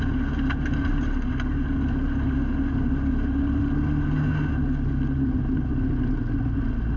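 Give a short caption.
Autograss race car's engine running at fairly steady revs, heard from inside the stripped-out cabin.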